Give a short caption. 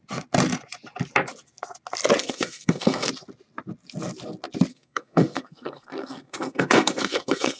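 A sealed 2014-15 Upper Deck The Cup hockey card box being torn open and its packaging handled: irregular ripping, rustling and knocks.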